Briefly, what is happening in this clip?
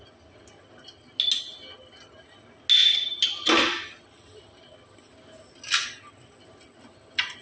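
Steel spoon clinking against a cup and a steel mixing bowl while milk is spooned in.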